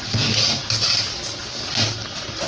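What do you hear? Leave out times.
Steel spoon stirring and scraping a sticky sesame-and-jaggery mixture in an aluminium pan.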